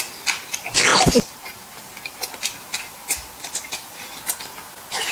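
A man eating peeled boiled eggs with chopsticks. About a second in there is a short, loud, breathy mouth sound, followed by faint scattered clicks and quiet chewing.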